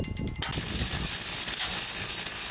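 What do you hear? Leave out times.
A hammer striking a galvanized steel floor track laid on a concrete slab: a run of sharp, separate metallic blows.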